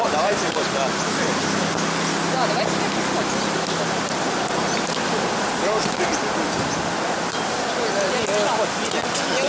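Beach volleyball being struck during a drill: a string of sharp slaps of hands on the ball, every second or two, with faint distant voices behind.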